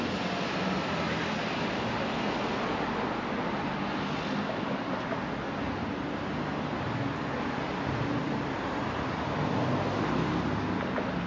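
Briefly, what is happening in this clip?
Steady city street traffic noise from passing cars.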